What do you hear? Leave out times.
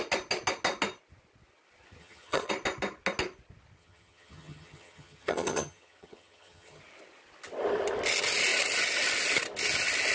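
Turning tool cutting a jackfruit wood blank spinning on a lathe.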